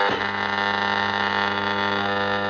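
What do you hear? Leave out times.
Weston Four Band Silicon transistor radio's speaker giving a loud, steady buzzing drone instead of a station while its bands are being tried.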